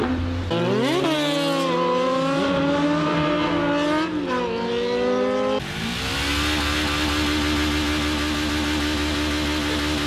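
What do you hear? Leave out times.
Sport motorcycles revving hard and accelerating away, the engine pitch climbing and dropping again and again, with abrupt cuts between clips.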